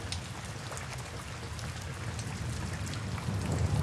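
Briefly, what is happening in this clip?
Steady rain falling.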